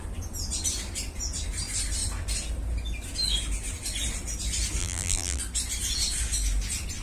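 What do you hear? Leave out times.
A roomful of caged canaries and European goldfinches chirping and twittering together without pause, with wings fluttering now and then.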